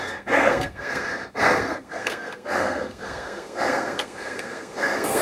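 A man breathing hard through his mouth while recovering from a hard cycling interval, with heavy breaths about once a second.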